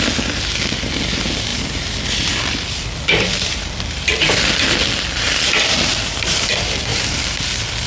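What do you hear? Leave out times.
T-bone steak sizzling on the hot grate of a Weber charcoal kettle grill.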